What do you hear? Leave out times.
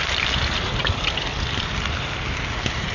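Minced goose burger patty sizzling in a cast iron skillet over an open wood fire, a steady hiss flecked with crackles.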